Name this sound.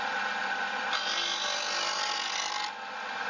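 belt sander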